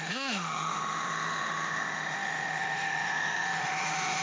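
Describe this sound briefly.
Small nitro engine of a radio-controlled car, idling with a steady buzz and blipped again and again. Its pitch sweeps up and falls back in many short revs, with a couple of brief lulls.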